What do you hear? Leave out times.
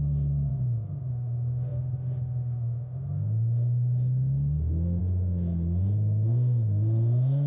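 Nissan 350Z's 3.5-litre V6 heard from inside the cabin, revving up and falling back again and again as the rear-wheel-drive car slides sideways through deep snow.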